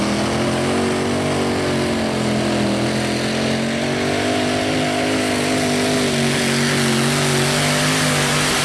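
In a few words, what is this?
pulling tractor engine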